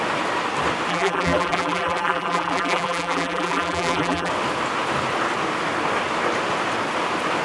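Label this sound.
rain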